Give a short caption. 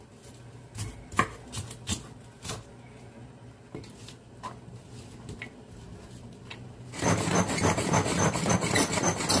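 Cleaver chopping onion on a wooden chopping board.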